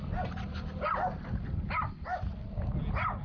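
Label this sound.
dog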